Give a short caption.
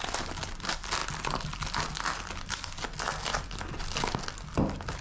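Packing paper crinkling and rustling as it is handled and unwrapped by hand, in irregular crackles.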